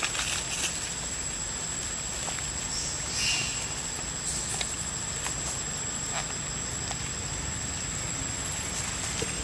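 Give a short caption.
Outdoor ambience: a steady high-pitched tone over a low background hiss.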